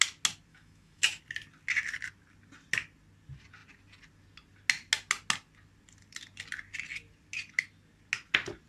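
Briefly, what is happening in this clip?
Eggshells being cracked with a kitchen knife blade over a glass bowl.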